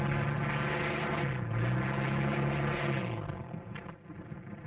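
Twin propeller engines of a light experimental plane running loud on the ground. The note dips and picks up again about halfway, then falls away and dies out about three and a half seconds in.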